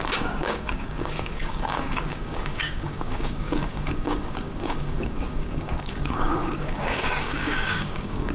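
Close-miked eating of sauce-coated fried chicken: crisp biting, crunching and wet chewing clicks throughout. A louder, denser rustle comes near the end.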